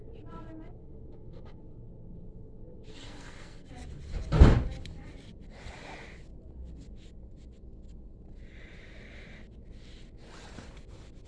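A single loud thump about four and a half seconds in, over low room sound with a few softer noisy stretches.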